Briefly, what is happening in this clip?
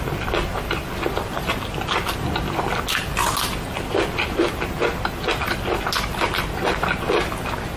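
A person chewing a mouthful of raw shrimp and crisp vegetables: many small, irregular crunches and mouth clicks.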